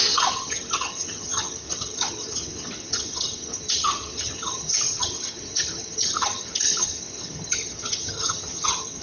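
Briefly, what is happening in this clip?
A person chewing a crunchy fried chicken snack with the mouth close to the microphone.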